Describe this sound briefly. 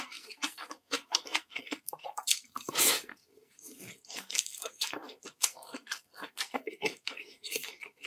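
Close-miked mukbang eating sounds: wet chewing, smacking and mouth clicks of someone eating pork in creamy coconut-milk sauce with rice, in a dense, irregular run of short smacks.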